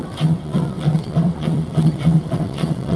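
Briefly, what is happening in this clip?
Saxon narrow-gauge steam locomotive 99 1772, a 2-10-2 tank engine of the 99.77–79 Neubaulok class, chuffing past as it hauls its train.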